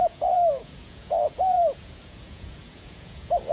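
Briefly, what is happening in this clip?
Spotted dove cooing over and over, each phrase two or three quick coos.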